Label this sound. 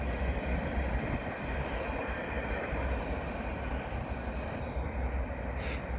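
freight train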